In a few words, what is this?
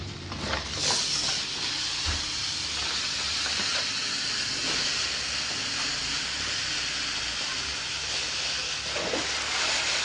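pouring grain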